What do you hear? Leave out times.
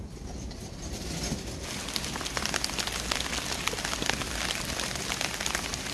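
Rain falling, with many separate drops ticking.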